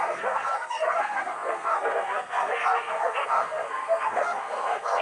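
A pack of hunting dogs baying and yelping together, many short calls overlapping without a break.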